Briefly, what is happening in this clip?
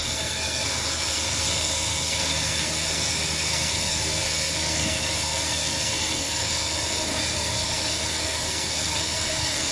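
Hurco five-axis CNC machining centre running a program, a long-reach tool milling a light chamfer in an Inconel block.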